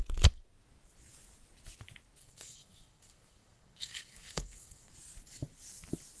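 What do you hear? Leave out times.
Paper leaflet handled by gloved hands: a sharp snap.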